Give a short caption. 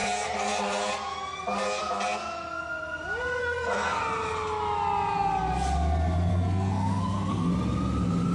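Fire engine sirens responding: long rising and falling wails, with steady low horn tones underneath.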